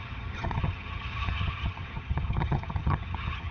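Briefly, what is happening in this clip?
Wind rush and rumble on a rider-worn action camera as a Giant Glory downhill mountain bike rolls down a rough dirt trail, its tyres and frame rattling over the bumps.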